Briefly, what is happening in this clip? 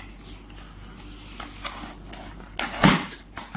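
Cardboard product box being opened by hand.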